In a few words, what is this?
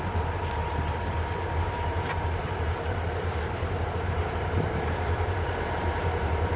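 freight train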